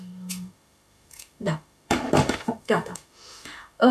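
Small scissors snipping, a few sharp clicks building to a cluster of loud snips about two seconds in, trimming a stray bristle off a makeup brush.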